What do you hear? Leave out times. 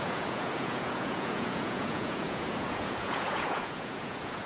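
Small sea waves washing onto a sandy shore.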